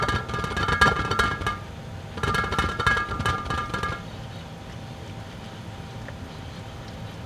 Sound effects > Objects / House appliances
Subject : A cooking pan with a lid (probably to jar some stewed fruit), bobbing as the steam goes out. Date YMD : 2025 September 08 Location : Gergueil 21410 Bourgogne-Franche-Comté Côte-d'Or France. Sennheiser MKE600 with stock windcover P48, no filter. Weather : Processing : Trimmed and normalised in Audacity.